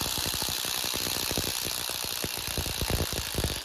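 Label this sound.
impact driver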